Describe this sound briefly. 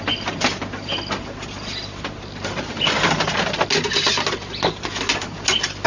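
Thin bamboo strips clacking, rustling and scraping against each other and the slatted bamboo floor as they are bent and woven into a chicken coop.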